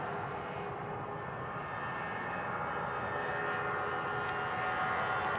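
Airbus A319's twin jet engines at takeoff thrust as the airliner accelerates down the runway: a loud, steady rushing noise with several held tones in it.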